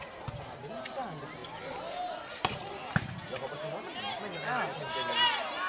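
A volleyball being struck: a few sharp smacks of hands on the ball. The two loudest come about two and a half seconds in, half a second apart, over the voices of the crowd.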